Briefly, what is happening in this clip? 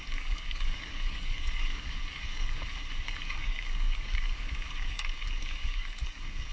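Wind buffeting the camera's microphone over the rumble of mountain-bike tyres rolling on a loose dirt track, with small clicks and rattles from the bike throughout.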